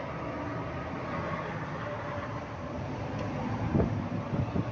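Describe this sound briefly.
A motor vehicle running nearby, growing gradually louder.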